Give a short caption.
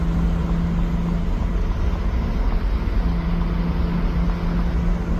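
Cars at highway speed heard from inside a moving car.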